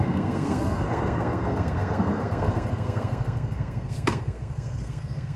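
Steady low rumble of street traffic, with a single sharp click about four seconds in.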